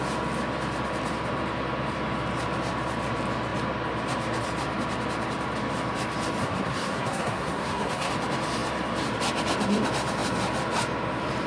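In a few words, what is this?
paintbrush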